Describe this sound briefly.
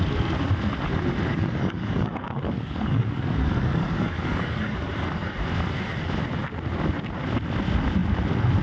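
Steady rush of wind on the microphone together with the running noise of a moving vehicle, loud and unbroken.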